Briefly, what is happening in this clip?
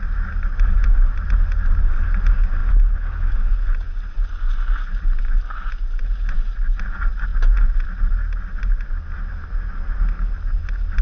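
Downhill mountain bike riding fast over a dirt trail: steady wind rumble on the microphone with many scattered sharp clicks and knocks from the bike rattling over the ground.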